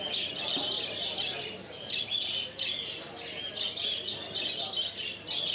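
Many show budgerigars calling at once in their cages, a dense, continuous mass of overlapping high calls.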